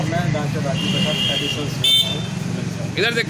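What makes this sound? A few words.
traffic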